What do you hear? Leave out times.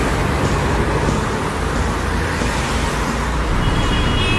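Steady city road-traffic rumble.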